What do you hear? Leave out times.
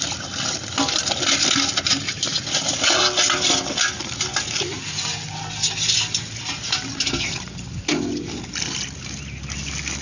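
Crabs being handled from a metal basin into a woven plastic sack: rustling and scraping.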